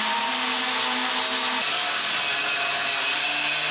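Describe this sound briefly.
Handheld angle grinder grinding metal: a loud, steady motor whine over a harsh grinding hiss.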